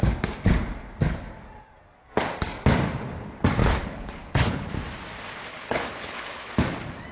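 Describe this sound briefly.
Firecrackers packed into a burning Ravana effigy going off in an uneven string of sharp bangs, sometimes several close together, with crackling between them.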